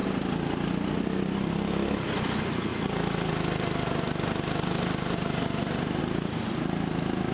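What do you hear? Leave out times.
A go-kart's engine heard from on board while driving a lap, its note rising and falling as the throttle is worked through the corners.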